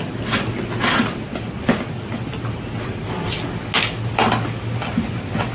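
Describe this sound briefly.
Close-up eating sounds of a person eating rice and fish with her fingers: wet chewing and lip smacks, with a few sharp clicks at irregular intervals over a steady low hum.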